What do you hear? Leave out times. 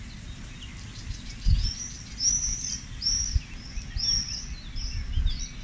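Small birds chirping faintly.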